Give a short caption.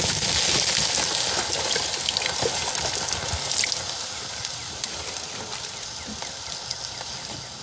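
Water poured onto a burning plastic Sharp alarm clock.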